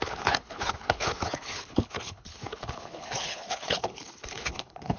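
Foil-wrapped trading card packs crinkling and knocking as they are slid out of a cardboard blaster box and handled, with irregular taps and rustles.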